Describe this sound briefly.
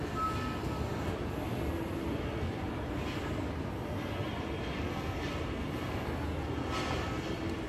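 Escalator running: a steady low mechanical rumble from the moving steps and drive, with a faint high whine that comes and goes.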